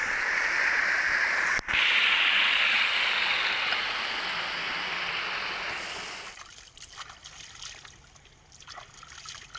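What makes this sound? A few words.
running water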